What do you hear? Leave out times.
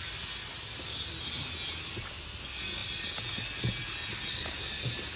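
Steady high-pitched insect trilling with a fast, ratchet-like pulse, with a few soft footfalls.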